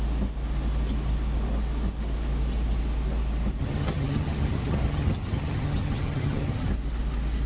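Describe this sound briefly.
A vehicle engine idling with a steady low rumble, over a wash of heavy rain and running floodwater.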